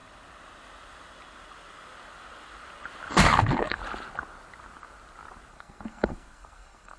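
Sea waves washing steadily, with one wave breaking and splashing loudly about three seconds in and fading over about a second. A short sharp knock comes near the end.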